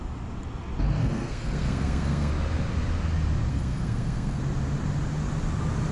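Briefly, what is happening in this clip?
Road traffic: a motor vehicle's engine running with a steady low drone over the rush of passing traffic.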